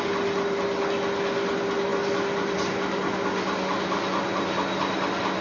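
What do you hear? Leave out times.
Rotary A4 paper cutting machine running steadily.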